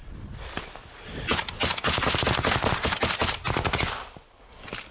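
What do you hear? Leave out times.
Close automatic gunfire in a trench fight.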